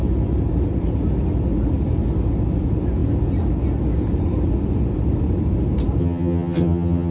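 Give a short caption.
Steady low roar inside an airliner cabin in flight, the jet engines and rushing air of a Peach Aviation Airbus A320-family jet during descent.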